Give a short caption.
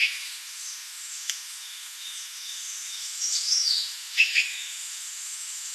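Several forest songbirds chirping and singing.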